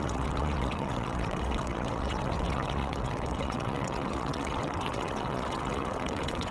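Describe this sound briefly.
A thin stream of water falls from the spout of a temple hand-washing basin (chōzuya) and splashes steadily into the water below.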